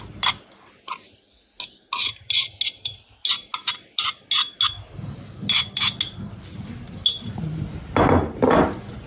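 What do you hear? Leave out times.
Metal spoon scraping and clinking against a ceramic bowl and ceramic filter funnel as wet chopped radicchio is scooped into the filter: a long run of small irregular clinks and scrapes.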